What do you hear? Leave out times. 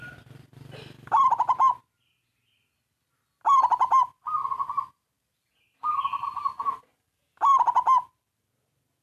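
Zebra dove (perkutut) cooing.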